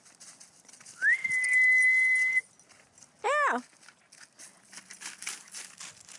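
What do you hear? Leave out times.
A person's long whistle to call a dog: it glides up briefly.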